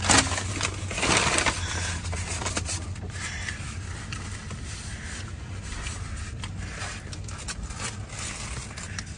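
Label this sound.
foil wrapper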